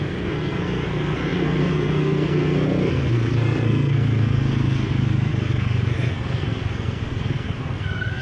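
A low, steady motor hum that steps down in pitch about three seconds in and is loudest in the middle, with a short bird chirp near the end.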